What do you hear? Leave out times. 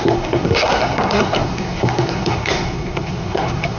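Irregular small clicks and taps of metal on metal and plastic as a pick and brass pin are worked into a vacuum canister's latch mount, lining up the latch, its spring and the pin holes. A faint steady hum lies underneath.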